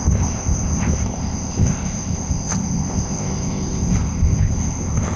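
Crickets trilling: one steady, high, unbroken tone over a low background rumble.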